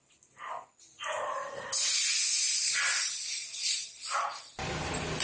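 Hot ghee in a miniature kadai on a mini gas stove sizzling loudly as an ingredient is dropped in, bursting in about two seconds in and slowly dying down. Near the end a lower, steady noise starts abruptly.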